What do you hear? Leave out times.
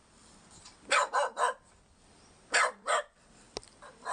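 A dog barking in quick runs of two or three barks.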